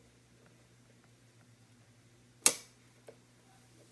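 A single sharp click about two and a half seconds in, followed by a much fainter click half a second later, over a low steady hum.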